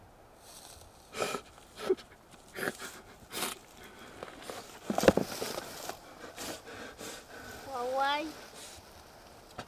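A young man crying: several short, sharp sobs and sniffs, then a wavering, breaking cry about seven and a half seconds in.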